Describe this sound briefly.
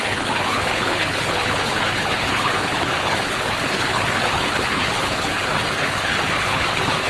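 Fountain water splashing steadily into a stone pool, an even hiss.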